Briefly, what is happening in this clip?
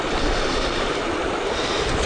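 Shallow creek water running over rocks and a small riffle: a steady rushing.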